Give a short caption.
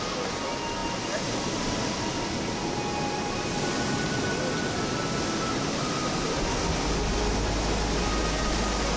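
Steady wash of ocean surf and wind, with faint high notes now and then.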